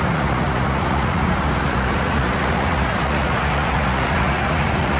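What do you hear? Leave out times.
Steady low rumble of a moving vehicle, heard from on board as it drives along.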